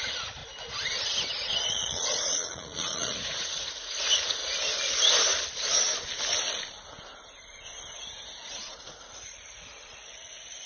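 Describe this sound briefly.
Tamiya Clodbuster RC monster truck's twin electric motors and gearboxes whining as it drives through mud and water.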